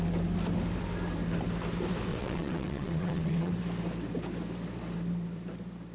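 Small fishing boat's engine running steadily underway, with wind and rushing water and a few sharp knocks, the strongest about half a second in; it all fades out near the end.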